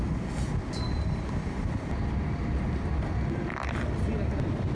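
Outdoor city street ambience: a steady low rumble of urban background noise, with a short snatch of a voice about three and a half seconds in.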